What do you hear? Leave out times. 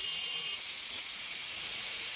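Handheld angle grinder running with a polishing pad pressed against the edge of a granite slab, the pad grinding and rubbing along the stone. The noise is steady and loud, with a pitch that sweeps up and down now and then.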